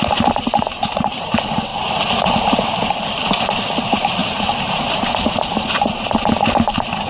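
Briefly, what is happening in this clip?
Mountain bike riding over rough ground: a dense, irregular clatter of knocks and rattles as it goes over bumps, with tyres crunching over gravel and dry leaves.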